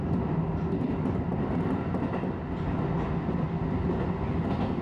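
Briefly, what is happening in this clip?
A Shin-Keisei 8800 series electric train running along the line, heard from inside the driver's cab. There is a steady running hum, and the wheels click over the rail joints.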